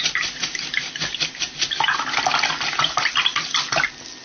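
A paintbrush being swished in a plastic tray of rinse water, with small splashes and a scatter of light clicks against the container.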